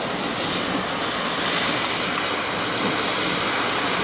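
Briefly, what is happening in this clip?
Muddy floodwater rushing across a road while cars and trucks drive through it, tyres ploughing and splashing through the water.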